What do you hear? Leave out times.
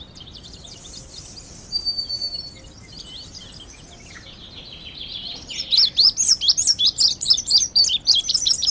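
Indigo bunting singing.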